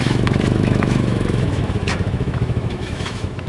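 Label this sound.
hand cart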